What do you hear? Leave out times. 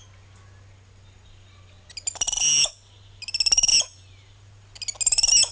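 Spider monkeys calling.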